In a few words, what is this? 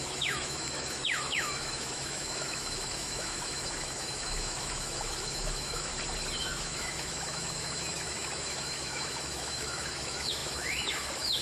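water and birds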